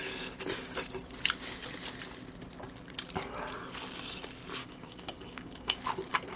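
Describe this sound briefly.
Close-miked bites and chewing of a crispy fried chicken drumstick (BHC Curry Queen): irregular crisp crunches and crackles of the fried coating, scattered throughout.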